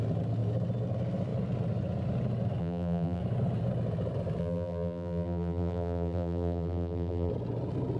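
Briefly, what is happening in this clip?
Indmar V8 inboard engine of a direct-drive ski boat idling steadily, run out of the water on a garden hose, with its exhaust and cooling water discharging through twin transom outlets.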